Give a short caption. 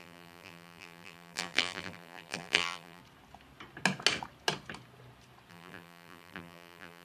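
Scattered clinks and knocks of a metal cooking pot and utensils, mostly in pairs.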